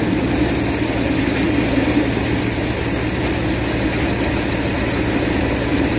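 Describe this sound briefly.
60 hp Swaraj 963FE tractor engine and its mounted Swaraj Balkar B-525 combine harvester running steadily while the unloading auger discharges threshed paddy grain.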